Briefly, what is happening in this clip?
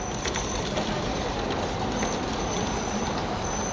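Model trains running on a layout: a steady rumble of wheels on the track, with a thin high squeal coming and going.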